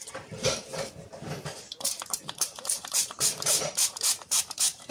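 Hand-held plastic trigger spray bottle misting plant leaves, a rapid run of short hissing sprays, about four a second, starting about two seconds in.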